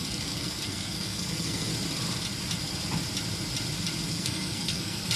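Small canister gas stove burning steadily with a low rumble and hiss, heating water in a sealed aluminium can that is starting to boil, with a few faint ticks.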